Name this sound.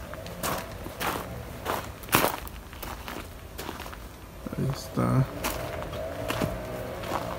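footsteps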